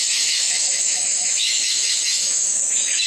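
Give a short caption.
Flamingo flock calling: many goose-like honks in quick, irregular bursts.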